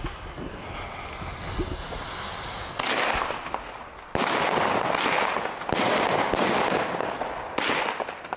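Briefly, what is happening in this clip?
Xplode Danger 9-shot firework battery going off.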